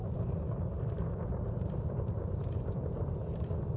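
Space Shuttle Endeavour's launch roar from its solid rocket boosters and main engines, heard from miles away as a loud, steady, deep rumble with faint crackling.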